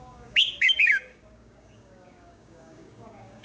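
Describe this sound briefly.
Red-whiskered bulbul singing.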